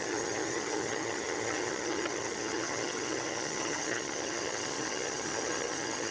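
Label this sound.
stand mixer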